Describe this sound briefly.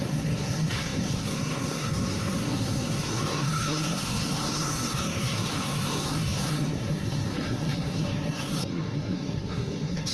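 Steady low hum inside a tower crane cab, with scattered light clicks and knocks.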